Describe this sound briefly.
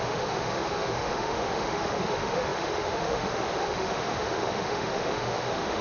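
The 5 HP single-speed electric drive motor of a Ross double planetary mixer running steadily: an even whirring rush with a low hum and a faint high whine.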